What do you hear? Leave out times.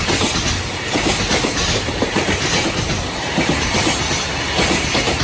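Container freight train wagons rolling past close by, their wheels clattering over the rail joints in a steady, dense run of clicks.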